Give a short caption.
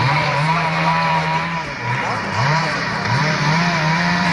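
Chainsaw cutting felled trees, its engine revving up and dropping back over and over, with stretches held at a steady high pitch.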